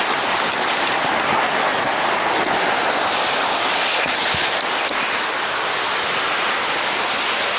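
Steady hissing scrape of a person glissading seated down a snowfield, clothes and boots sliding over the snow, with a few light ticks.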